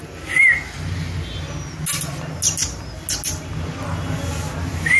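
Lhasa Apso puppy giving two short, high, wavering squeaks, one about half a second in and another near the end, with a few sharp clicks in between over a steady low hum.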